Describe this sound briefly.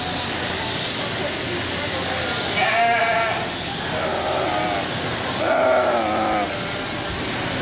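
Sheep bleating.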